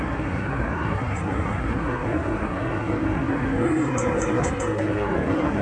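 Steady outdoor rumble, joined from about two seconds in by the steady drone of a distant engine. About four seconds in, a quick run of four or five very high, short bird calls.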